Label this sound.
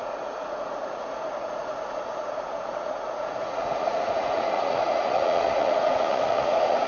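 rapids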